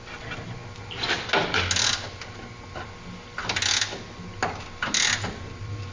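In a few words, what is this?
ratchet wrench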